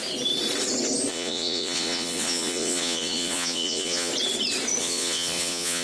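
Wild songbirds singing in riverside woodland: many short chirps and quick whistled notes overlapping, over a steady low rushing sound.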